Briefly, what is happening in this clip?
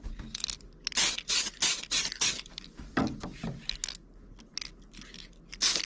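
Aerosol can of black spray paint being shaken hard.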